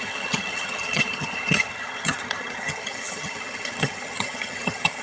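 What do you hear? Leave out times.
A small hand digging tool striking and chopping into packed soil and roots: about seven sharp, irregularly spaced strikes.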